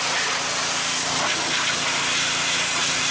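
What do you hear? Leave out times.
Pressure washer wand spraying water over an engine bay, a loud steady hiss of water striking the engine and plastics, with a steady engine hum underneath.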